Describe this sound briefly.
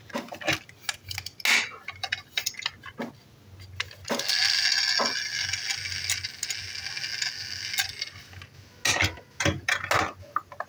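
Plastic toy train parts and a screwdriver clicking, tapping and knocking as they are handled, unscrewed and fitted together.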